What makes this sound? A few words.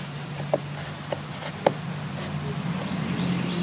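hand patting meat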